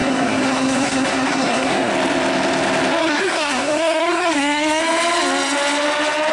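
Drag racing motorcycle engines held at steady high revs on the start line, then launching: the note dips and wavers about three seconds in, then climbs steadily as the bikes accelerate down the strip.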